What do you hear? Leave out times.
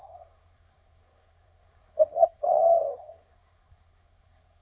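Spotted dove cooing.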